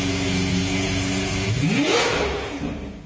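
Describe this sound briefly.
Lamborghini Aventador S's V12 idling steadily through an iPE aftermarket exhaust.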